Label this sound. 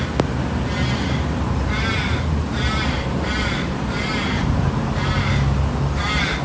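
crow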